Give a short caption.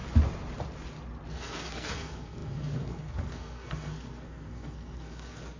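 Black plastic garbage bag rustling and crinkling as it is pulled out of a kitchen trash can, with a few knocks from the bin.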